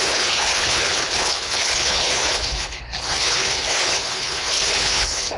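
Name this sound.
plastic bag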